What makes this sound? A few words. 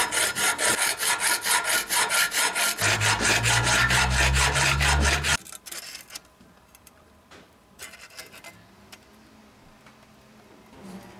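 hand tool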